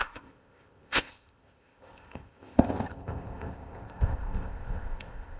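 Sharp metallic clacks, three in all and the last the loudest, from an AR-15 rifle's action being worked as it is made ready again after a failure to feed. A steady low rumble follows to the end.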